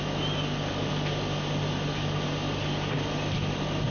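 A man sipping beer from a glass in a quiet room: a steady low hum, with a few faint clicks from the lips and glass about three seconds in.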